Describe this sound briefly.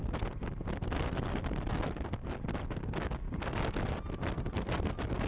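Wind buffeting the microphone over the steady rushing noise of a fishing boat under way, loud and gusty with no pause.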